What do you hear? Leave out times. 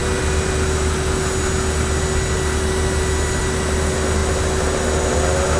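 Small brushed DC motor driven by a homemade BJT H-bridge, with a steady electrical hum and tone.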